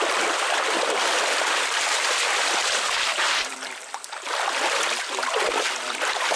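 Water splashing and streaming off heavy armfuls of wet aquatic weed as they are hauled out of shallow water. It is loud and dense for about the first three and a half seconds, then quieter.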